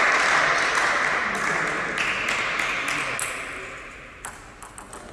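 Applause that fades away over about four seconds after a point, then a few light ticks of a table tennis ball being bounced before a serve.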